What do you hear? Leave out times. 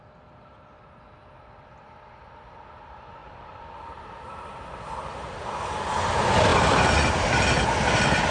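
Amtrak Acela Express trainset approaching and passing at high speed.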